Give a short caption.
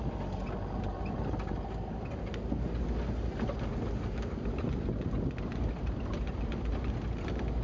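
Engine of an open-topped off-road vehicle running while it drives over a bumpy dirt track.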